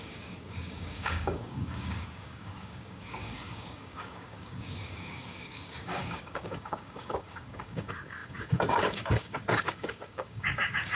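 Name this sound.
spray can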